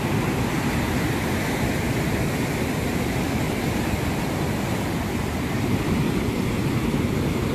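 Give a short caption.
Ocean surf breaking and washing up a sandy beach in a steady rush of noise.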